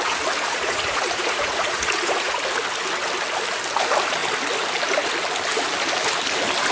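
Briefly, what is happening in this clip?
Small shallow brook running and babbling over stones, a steady rush of water with a few brief knocks.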